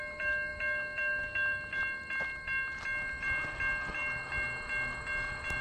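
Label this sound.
crossing bell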